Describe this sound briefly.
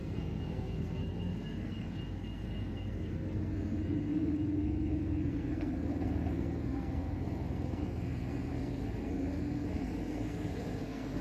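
City trams running on street tracks.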